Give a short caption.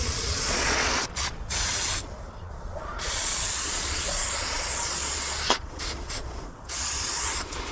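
Aerosol spray paint can hissing as paint is sprayed in long strokes, broken by brief pauses between strokes.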